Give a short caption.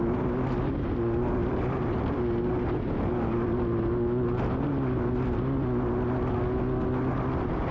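Off-road race buggy's engine running at speed on a dirt course.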